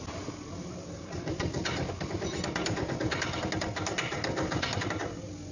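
Aerosol spray can spraying onto a truck's rear axle bearing and seal: a hissing, crackling spray that starts about one and a half seconds in and cuts off about five seconds in.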